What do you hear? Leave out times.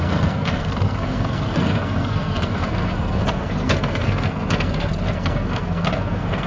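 2017 New Holland C238 compact track loader's diesel engine running steadily while the machine drives about on its rubber tracks.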